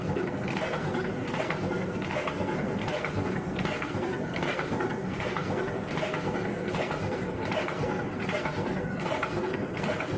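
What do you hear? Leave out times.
Mechanical power press running continuously with a pneumatic air feeder advancing steel strip into the die.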